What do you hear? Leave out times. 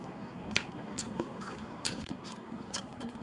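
Close-up mouth sounds of someone eating grilled fish by hand: chewing and wet lip smacks, with many short, sharp, irregular clicks and crackles as fingers pull the flesh apart.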